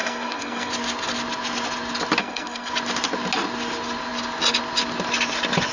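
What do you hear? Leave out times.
Chalk scratching on linoleum as it is traced around the edge of a floor pattern: faint, uneven scratchy strokes with a few sharp ticks, over a steady low hum.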